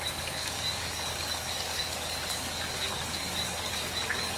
Caballo Cocha - Caballo cocha -Loreto -Perú lluvia y naturaleza
Naturaleza cerca a rio con grillos y llovizna
7 November 2012, ~21:00